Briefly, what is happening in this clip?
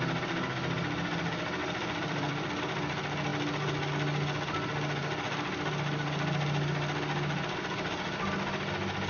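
WEISS VM32L milling machine's spindle running as a drill bores into a rusty metal disc, a steady mechanical whir. Its low hum shifts in pitch a few times.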